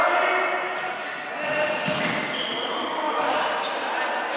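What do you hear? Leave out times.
A futsal ball being struck and bouncing on a wooden hall floor, echoing in a large sports hall, with voices talking and calling out over it.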